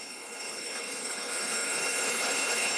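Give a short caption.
A bandsaw running and cutting through a thick glued-up hardwood block, the blade's steady whine joined by a louder rasp while it is in the wood. The sound breaks off and changes abruptly several times.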